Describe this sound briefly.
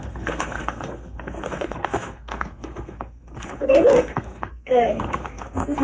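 Crinkling and rustling of a foil chip bag as a hand rummages inside it for a chip.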